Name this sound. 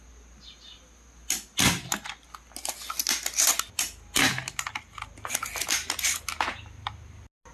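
soldering tools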